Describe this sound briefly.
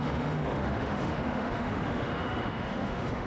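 Steady city street traffic noise with the low hum of idling heavy vehicle engines from fire trucks standing by and passing cars.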